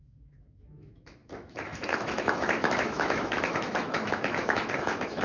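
A short hush, then an audience bursts into applause about one and a half seconds in, dense and steady clapping.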